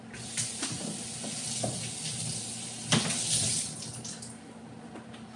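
Water running from a kitchen tap into a sink as raw chicken breasts are rinsed under it, with a knock a little after three seconds in. The running water dies away about four seconds in.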